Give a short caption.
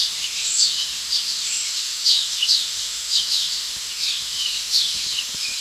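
Small birds chirping, a dense chorus of many short high calls overlapping.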